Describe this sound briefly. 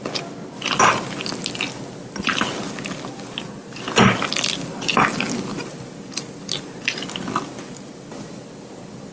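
A spatula folding whipped egg whites into a grated-carrot batter in a stainless steel bowl.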